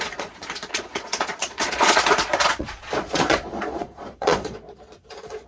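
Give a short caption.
Manual coffee grinder and coffee beans.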